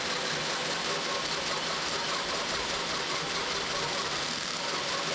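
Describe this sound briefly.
Cordless drill running steadily, turning a valve-style fly cutter that cuts valve reliefs into the pistons of a Ford 302 small-block, over the steady rush of a vacuum cleaner drawing the chips out through the exhaust port.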